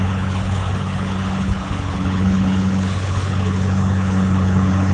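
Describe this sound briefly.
Diesel engine of a long-reach dredging excavator running under working load as the arm digs and swings, its note rising and easing.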